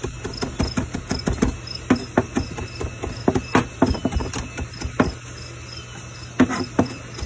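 Chef's knife chopping cilantro finely on a plastic cutting board: quick, uneven knocks of the blade on the board, several a second, with a short pause about five seconds in.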